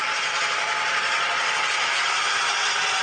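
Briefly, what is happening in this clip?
HO scale model freight cars rolling past on the track, their wheels making a steady rattle along the rails.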